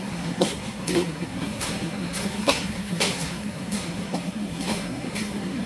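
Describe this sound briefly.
Diesel passenger train rolling along a station platform: wheels clicking and knocking irregularly over the rail joints above a steady low hum.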